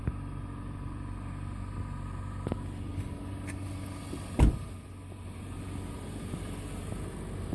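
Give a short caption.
Steady low hum of a car engine idling.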